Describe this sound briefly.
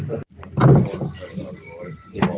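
A ceramic cup and wooden serving board set down on a glass tabletop.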